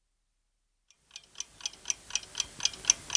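Clock ticking, about four ticks a second, starting about a second in and growing steadily louder.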